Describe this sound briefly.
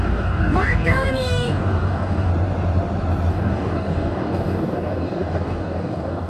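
MARC commuter train passing.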